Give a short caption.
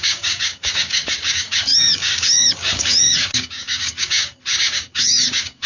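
A bird-luring recording of small garden songbirds mixed together (olive-backed sunbird, prinia and sooty-headed bulbul calls) chattering continuously, with short arching high notes repeated many times over.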